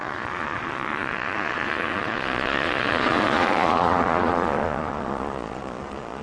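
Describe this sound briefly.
Car noise on a wet road.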